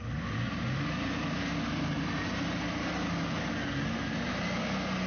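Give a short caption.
Toyota Land Cruiser HDJ80's straight-six diesel engine working hard off-road, revving up and down again and again, its pitch rising and falling.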